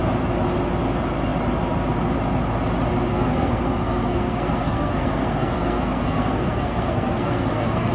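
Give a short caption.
Steady low engine drone of a passing river cruise ship, with a faint constant hum running through it.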